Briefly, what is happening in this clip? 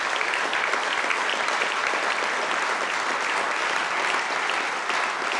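A large audience applauding steadily, a dense sound of many hands clapping.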